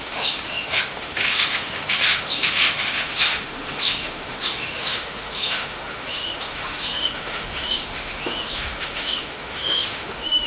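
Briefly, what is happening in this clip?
Mute swan cygnets peeping: short, high calls repeated again and again, with sharper chirps among them.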